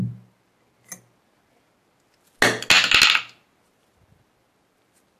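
A soft knock of a small object set down on wood near the start. About two and a half seconds in comes a loud second-long cluster of clicks and clinks, with a little hiss, as a metal aerosol spray can is handled.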